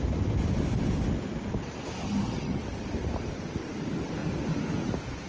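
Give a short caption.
Pickup engines revving under load in soft sand during a kinetic-rope recovery pull, a Jeep Gladiator towing a stuck Ford Ranger.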